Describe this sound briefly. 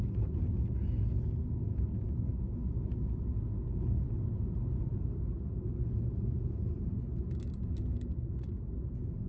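Car driving along a road: a steady low rumble of engine and tyre noise.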